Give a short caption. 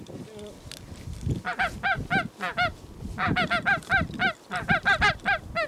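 Barnacle geese calling.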